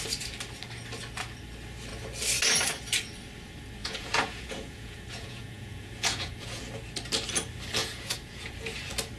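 Improvised percussion: sparse clicks and clinks of small hard objects handled on a tabletop, with one louder clattering rattle about two and a half seconds in.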